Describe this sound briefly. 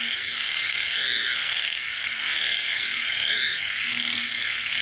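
A dense chorus of frogs calling without pause.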